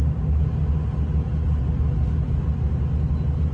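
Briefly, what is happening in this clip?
Diesel passenger train heard from inside the carriage: a steady low engine drone and rumble of the running train.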